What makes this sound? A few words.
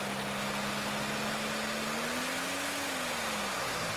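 engine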